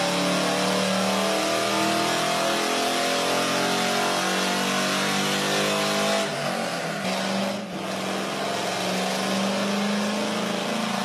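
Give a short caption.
Ford Mustang GT's 4.6-litre V8 running under load on a chassis dyno for a power run.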